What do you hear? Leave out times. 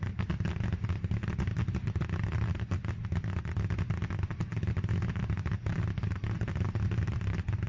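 Massed barrage of voladores (Asturian skyrockets) launching and bursting, so many at once that the bangs overlap into one unbroken, heavy din with no pause.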